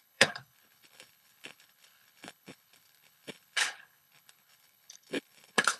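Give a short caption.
Scattered clicks, knocks and plastic clatter as the cutting plates, metal die and folding flaps of a manual cut-and-emboss machine are handled and set in place.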